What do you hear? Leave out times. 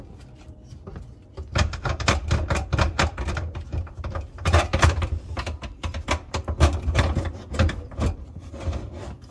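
An American Standard garbage disposal being pushed up and twisted onto its sink mounting collar by hand. Its metal tabs click, knock and scrape as they ride up the ramps on the mounting ring.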